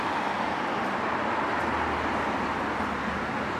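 Street traffic: the steady road noise of cars driving past.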